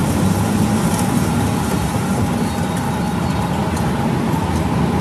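Metal lathe running, its tool cutting a spinning compressor crankshaft piece and peeling off long stringy steel chips: a steady machine rumble with a thin steady whine over it.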